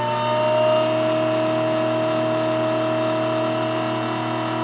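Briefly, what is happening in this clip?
Espresso machine pump running through a shot.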